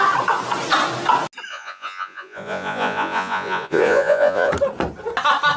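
Young men laughing hard in a string of short clips: repeated bursts of rhythmic, pulsing laughter, with a brief silence near the start and a quieter stretch about a second in where the clips change.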